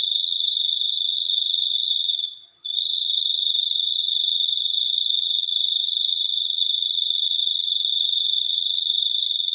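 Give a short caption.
Crickets calling.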